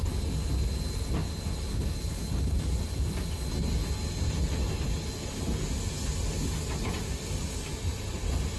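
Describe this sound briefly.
Cab noise of Southern Railway 4501, a 2-8-0 steam locomotive, under way: a steady hiss of steam over a low rumble, with a few faint ticks.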